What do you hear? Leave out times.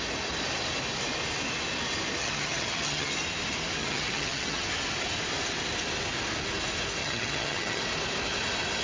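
CSX freight train of tank cars and covered hopper cars rolling steadily past at close range: steel wheels running on the rails and the cars rattling, with no break in the noise.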